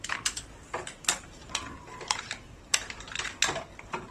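Scattered light clicks and taps, irregularly spaced, from a multimeter and its probe leads being handled and pressed against an electric scooter's charging port.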